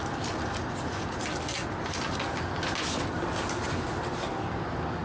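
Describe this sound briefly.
Crinkling and rustling of brown kraft packing paper and cardboard as a shipping box is unpacked by hand.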